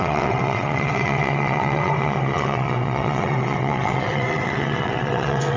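Electric BTS Skytrain running along its elevated track, heard as a steady rumble with a low hum, a faint motor tone that dips slightly in pitch about four seconds in, and a few light ticks.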